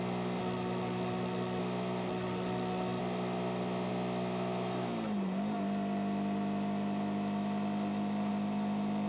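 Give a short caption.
Suzuki GSX-S150's single-cylinder four-stroke engine running through its stock exhaust.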